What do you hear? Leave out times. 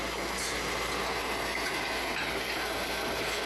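Hitachi crawler excavator's diesel engine running under load while its bucket digs out and pushes over an oil palm.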